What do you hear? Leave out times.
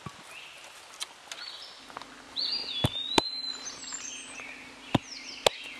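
Dry sticks and twigs being snapped by hand, a long series of sharp, irregular cracks. A bird sings a short rising-and-falling phrase several times in between.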